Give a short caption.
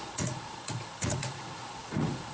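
Computer keyboard keystrokes: short, sharp taps at irregular spacing while data is edited in a text box.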